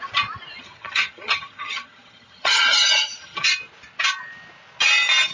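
Steel tyre levers and the truck wheel's lock ring clanking against the steel rim as the ring is pried off: a series of sharp metal knocks, several ringing on afterwards, the loudest about three seconds in and again about five seconds in.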